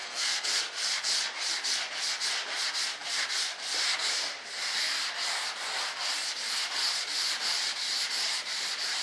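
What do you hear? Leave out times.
Sanding block with fine sandpaper rubbing back and forth over the primed surface of a B-1 bomber model panel.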